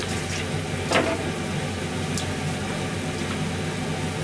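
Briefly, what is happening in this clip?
Saucepan of meat and vegetables in broth simmering on a gas stove over a steady low hum.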